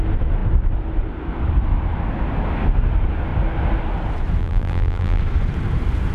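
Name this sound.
jet airliner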